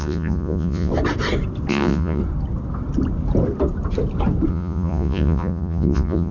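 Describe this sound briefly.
Hands handling bait and a hook at a plastic bait board, making small clicks and rubbing sounds over a low steady wind-and-water rumble.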